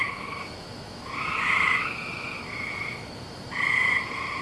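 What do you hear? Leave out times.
A chorus of frogs croaking.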